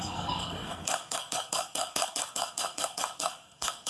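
BB pistol fired rapidly, a string of sharp pops about six or seven a second starting about a second in, with a short break a little past halfway before the shooting goes on.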